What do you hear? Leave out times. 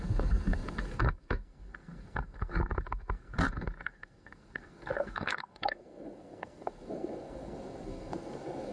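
Water splashing and knocking against a camera at the sea surface as it dips in and out of the water, with several sharp knocks and sudden cut-outs.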